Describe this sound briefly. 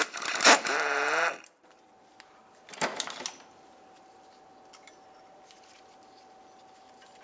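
Tools at work on the 13 mm bolts of the rear sway bar brackets: a series of short, loud bursts of mechanical noise and clatter.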